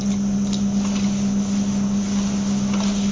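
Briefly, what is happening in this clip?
A steady low hum, with faint scraping and rustling of hands rubbing crumbly semolina dough against an aluminium basin.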